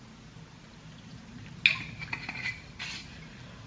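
Apple cider vinegar poured from a glass bottle onto salad greens: faint liquid pouring and splashing, with a sharper sound and a few short ticks from about one and a half seconds in.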